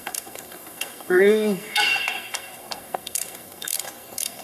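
Hand ratchet and metal tools working the front pump bolts of a 4R55E automatic transmission: scattered, irregular metal clicks and clinks, typical of bolts being run down and hand-tightened.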